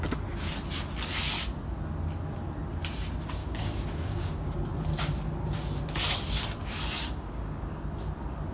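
Rustling and rubbing of hands handling a phone near its microphone, in a few short scuffs over a faint, steady low rumble of room noise.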